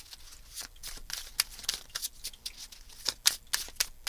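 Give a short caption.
A tarot deck shuffled by hand: a quick, irregular run of light card snaps and slaps.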